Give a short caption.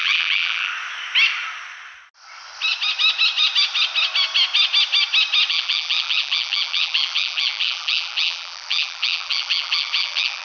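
Layard's parakeets calling: short bursts of rapid, shrill chattering notes, repeated again and again.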